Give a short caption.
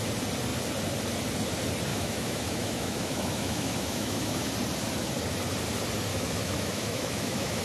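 Waterfall cascade heard from close by: water pouring over a broad rock ledge and churning in the pool below, a loud, steady rush.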